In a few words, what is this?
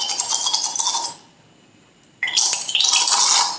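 slime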